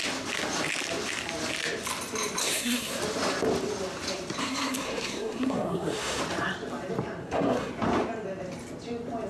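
Hand-turned pepper mill grinding in a quick run of short clicks, then a plate and fork clinking and knocking.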